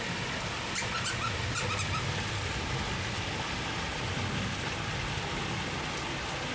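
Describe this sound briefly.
Steady outdoor background hiss, with a few brief clusters of sharp clicks and two soft low thumps.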